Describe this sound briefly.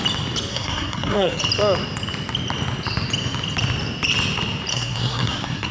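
Basketballs dribbled fast on a hardwood gym floor, rapid irregular bounces from more than one ball at once. Sneakers squeak on the floor with the quick footwork.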